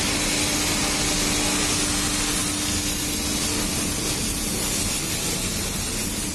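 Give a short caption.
A loud, steady hiss.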